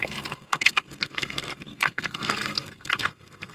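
Thick wet mud squelching, with a string of short, irregular wet smacks and clicks as it is pushed and worked around a buried eel. The sharpest smacks come at the very start and again near the end.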